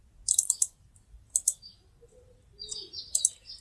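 Small birds chirping in the background: three short bursts of high chirps, about half a second in, in the middle and near the end.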